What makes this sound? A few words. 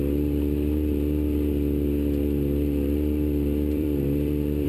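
vehicle engine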